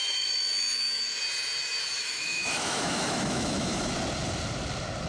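Military jet engines: a steady high whine, then the full rush of jet noise comes in abruptly about two and a half seconds in, as the fighter takes off.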